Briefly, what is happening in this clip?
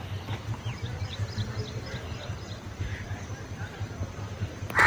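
A bird calling outdoors.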